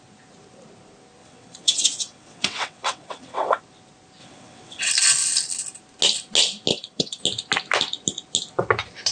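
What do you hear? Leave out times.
Close-up handling sounds: sharp clicks, taps and scrapes of a metal spatula and plastic cosmetic containers against a glass baking dish as glitter is scraped out of a jar.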